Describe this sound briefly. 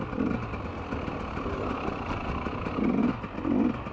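Two-stroke enduro motorcycle engine heard from the rider's own bike.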